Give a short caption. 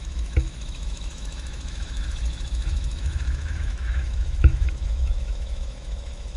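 Small Mercury tiller outboard motor running steadily, pushing a jon boat along.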